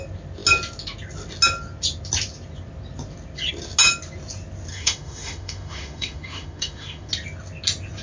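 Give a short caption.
Spoon clinking and scraping against a ceramic bowl while eating.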